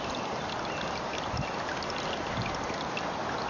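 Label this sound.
ambient noise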